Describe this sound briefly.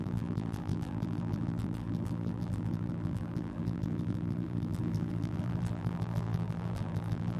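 1953 Chevrolet truck's engine idling steadily.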